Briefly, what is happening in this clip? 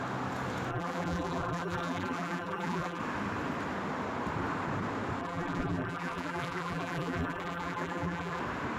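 Steady road traffic of cars driving past on a city street, with wind rumbling on the microphone.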